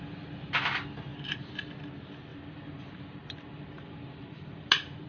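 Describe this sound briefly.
Scattered sharp metal clicks and taps as the starter-gear cover is fitted by hand onto a Yamaha NMAX scooter's engine case.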